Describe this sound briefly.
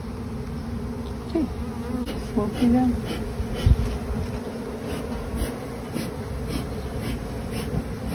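A honeybee colony buzzing steadily in a low hum.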